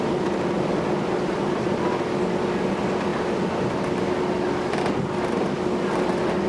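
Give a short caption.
Steady drone of a passenger ferry's engines under way, heard inside the passenger cabin, with a constant hum holding one note and no change in level.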